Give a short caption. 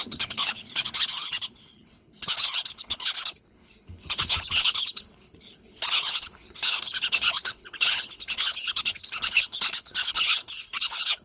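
Several green-cheeked conure chicks giving raspy begging calls in rapid, repeated bursts with short breaks, typical of unweaned parrot chicks at a hand-feeding with a syringe.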